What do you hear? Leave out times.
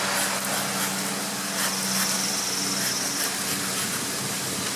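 Honey bees humming steadily around an opened hive, over a hiss of smoke from a bee smoker puffed across the inner cover.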